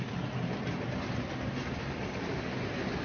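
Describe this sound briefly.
Model train running on the layout's track past the camera.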